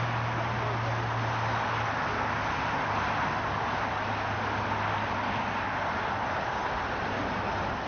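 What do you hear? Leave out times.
Steady loud roar of engine noise: the jet engines of a taxiing Airbus A380 blended with road traffic.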